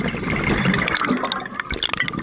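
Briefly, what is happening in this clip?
Scuba divers' exhaled air bubbling and gurgling underwater, heard muffled through an underwater camera housing, in several surges with quieter stretches between.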